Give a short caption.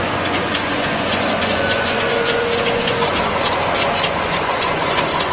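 Fire rescue truck's engine and road noise heard from inside the cab while driving, a steady hum under an even hiss, with rain hitting the windshield.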